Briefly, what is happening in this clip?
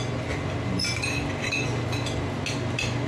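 Metal forks and cutlery clinking against plates and dishes as people eat: a scattered string of sharp, ringing clinks, about seven in all.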